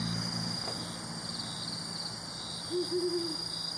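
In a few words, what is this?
owl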